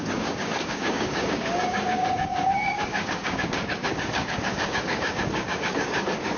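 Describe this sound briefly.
Steam-hauled passenger train running, heard from a carriage window behind an LMS 4F 0-6-0 locomotive.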